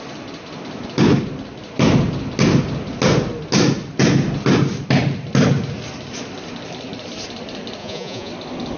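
A run of about nine sharp knocks, roughly two a second, each with a short ring, then a few faint ones before they stop about six seconds in.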